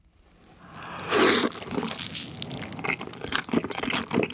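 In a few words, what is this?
chewing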